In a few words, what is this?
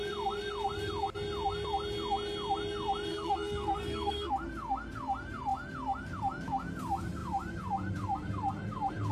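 ambulance siren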